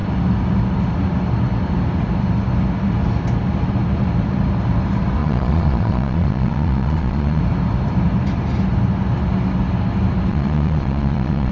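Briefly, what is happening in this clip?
MAN NL323F bus's MAN D2066 LUH-32 six-cylinder diesel engine running steadily under way, heard from inside the cabin, with road and tyre noise.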